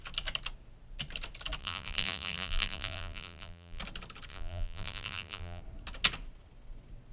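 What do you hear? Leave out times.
Typing on a computer keyboard.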